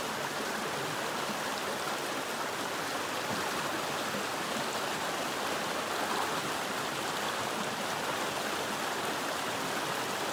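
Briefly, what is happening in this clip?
Stream rushing steadily down a small rocky cascade, a constant even sound of white water.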